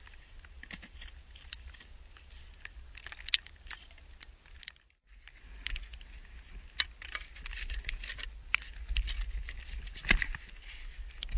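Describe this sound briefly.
Metal clinks and scrapes of crampons and climbing gear on snowy rock during a winter scramble, over a steady low wind rumble on the microphone.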